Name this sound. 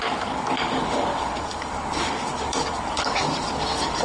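axe handle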